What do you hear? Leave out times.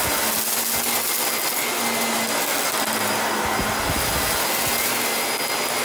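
Vacuum cleaner running steadily.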